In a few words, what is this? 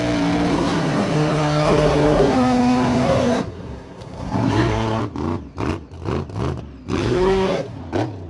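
truck engine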